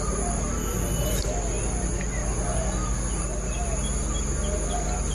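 Outdoor ambience of insects and birds: a steady high-pitched insect drone with short chirping calls repeating throughout.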